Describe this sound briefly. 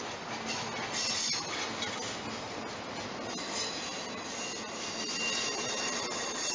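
Union Pacific intermodal freight train rolling past, its cars giving a steady rumble. The wheels squeal high-pitched in two long spells.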